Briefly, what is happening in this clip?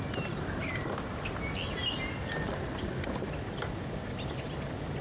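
Small birds chirping in short, high calls scattered through, with a few brief ticks, over a steady low hum.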